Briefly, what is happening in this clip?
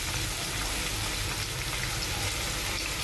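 Chopped onions and green chilies sizzling steadily in hot soybean oil in a frying pan.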